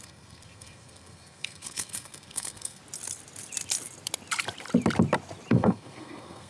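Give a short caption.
Handling noises at a kayak as a freshly netted smallmouth bass is unhooked from a topwater lure in the landing net: scattered light clicks and rattles.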